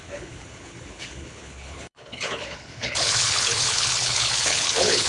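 Minced garlic sizzling in melted butter in a wok while a metal spoon stirs it. The sizzling starts about two and a half seconds in and then holds steady.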